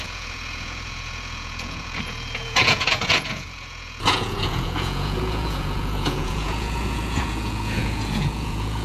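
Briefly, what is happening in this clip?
JCB 3DX backhoe loader's diesel engine running while working, its note rising and falling with the load.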